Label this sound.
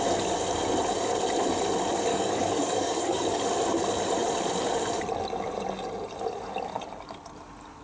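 washing machine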